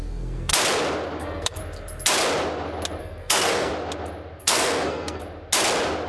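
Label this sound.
rifle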